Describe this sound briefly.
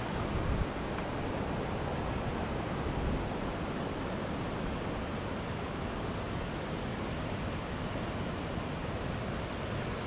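Waterfall: a steady rush of falling water.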